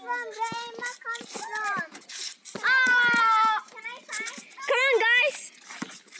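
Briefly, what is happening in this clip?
Children's voices calling and shouting over one another.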